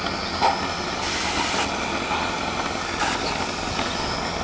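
A Wickham rail trolley's engine running steadily, with a short clank a little over half a second in.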